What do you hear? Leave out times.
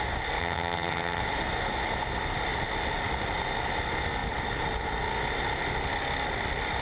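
ATV engine running steadily as the quad rides along a sandy dirt trail, loud and even throughout.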